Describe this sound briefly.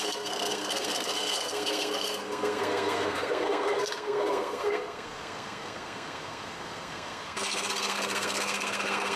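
Wood lathe running with a hand-held turning chisel cutting a spinning wooden spindle: a steady motor hum under the hiss and scrape of the cut.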